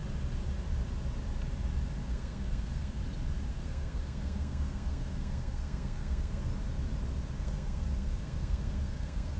aubignan, grape plantage
In the early morning time. The silent, hightone atmosphere of the fields filled with insects and birds. A plane passing by in the far distance and the sound of the cutting of grape vines with a scissor.
international sonic ambiences and scapes
Aubignan, France, 28 August 2011